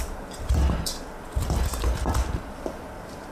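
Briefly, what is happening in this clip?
Kitchenware being handled: dishes and utensils clatter and knock on a counter in a run of short bursts.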